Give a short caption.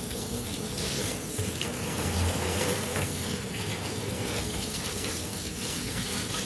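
Handheld shower sprayer running steadily, water spraying onto a small dog's coat and splashing into the bathtub.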